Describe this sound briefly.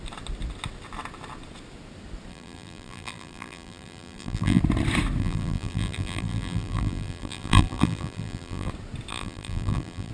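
A ferret nosing and pushing a clear plastic jar across floor tiles, which makes irregular bursts of scraping and clattering.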